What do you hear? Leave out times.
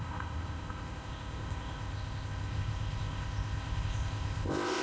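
Diesel freight locomotive's air horn sounding the grade-crossing signal of long, long, short, long, over the low rumble of the approaching engines.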